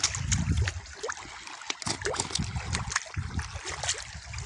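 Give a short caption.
Water trickling and splashing at the shallow edge of a reservoir, with scattered small knocks.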